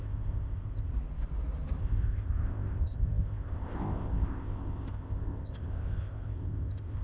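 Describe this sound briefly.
Street traffic over a steady low rumble.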